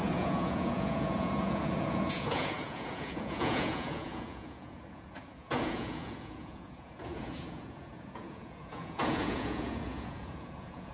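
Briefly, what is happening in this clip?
Front-end loader garbage truck lifting and emptying a commercial bin: the engine revs up with a rising hydraulic whine as the forks raise the bin.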